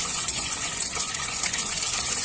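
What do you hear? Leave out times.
Homemade submersible water pump driven by a 555 DC motor running in a tub, its jet gushing and splashing steadily into the water.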